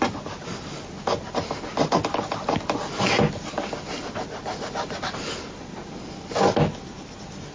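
Fingertips rubbing beeswax shoe cream into the leather of a black cap-toe shoe: faint soft rubbing, with two brief louder scuffs, about three and a half and six and a half seconds in.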